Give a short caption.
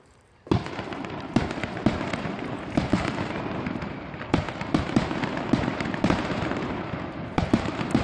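Fireworks display.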